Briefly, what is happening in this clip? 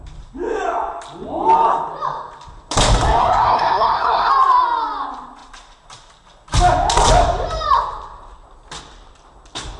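Kendo kiai: long, loud shouted cries that bend and fall in pitch, about five of them, each opening with the thump of a stamping foot on the wooden floor and sharp clacks of bamboo shinai striking armour.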